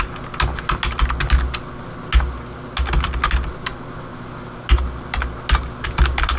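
Typing on a computer keyboard: a run of irregular key clicks, in uneven bursts with short gaps.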